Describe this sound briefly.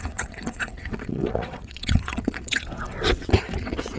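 Close-miked eating sounds: wet chewing of a mouthful of ramyeon noodles and sliced sausage, with lip smacks, broth sounds and a spoon and chopsticks scraping and clicking against the bowl.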